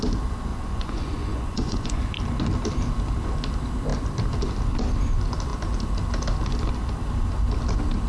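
Typing on a computer keyboard: quick, irregularly spaced keystrokes with short pauses between runs.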